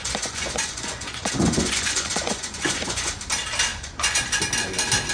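Handling noises as parts and tools are picked up: scattered clicks and light knocks, a dull thump about one and a half seconds in, and rustling near the end.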